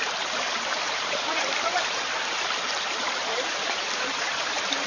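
Shallow brook babbling over stones, a steady watery hiss.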